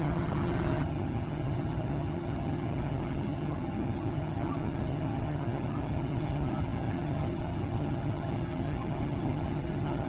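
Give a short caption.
Sports-car engines idling steadily, a low, even hum.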